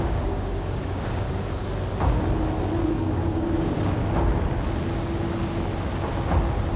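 Motorcycle engine running at a steady speed while riding, with wind rushing over the microphone.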